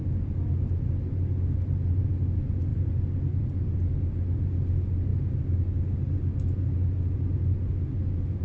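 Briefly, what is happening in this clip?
Boeing 787-8 cabin noise on the descent.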